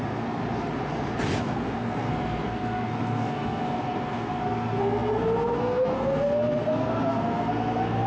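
JR West 207 series electric train heard from inside the car: a steady cabin hum with a single clunk about one and a half seconds in. About five seconds in, the traction inverter and motors start a whine of several parallel tones rising in pitch as the train pulls away and accelerates.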